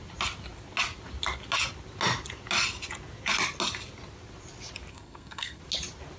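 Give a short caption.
Metal spoons clinking and scraping against ceramic bowls in irregular sharp clinks throughout, as people eat.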